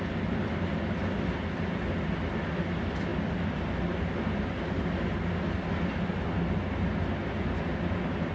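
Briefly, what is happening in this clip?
Steady running noise of a moving train heard from inside an InterCity passenger coach: wheels rolling on the rails, with a constant low hum and no breaks.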